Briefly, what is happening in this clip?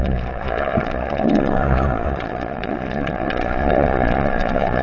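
Muffled underwater noise picked up by a submerged camera: water gurgling and rushing over the microphone with a low rumble.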